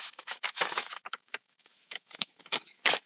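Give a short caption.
Sheets of printed paper rustling and crinkling as they are handled and shuffled: faint, in short irregular bursts.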